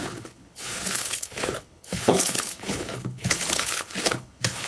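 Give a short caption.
Hands squishing and kneading slime.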